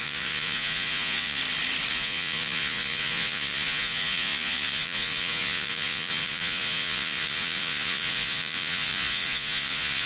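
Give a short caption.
Vintage unlimited hydroplane running at speed, heard from an onboard camera: a steady engine drone under heavy rushing wind and spray noise.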